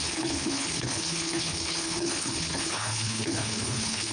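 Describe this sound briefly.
Chopped onions sizzling in hot oil in a stainless steel kadhai while a steel ladle stirs them, with a few sharp clinks and scrapes of metal on the pan.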